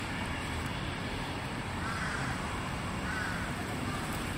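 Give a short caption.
Steady outdoor background noise.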